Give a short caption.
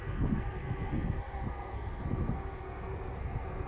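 Wind buffeting the phone's microphone.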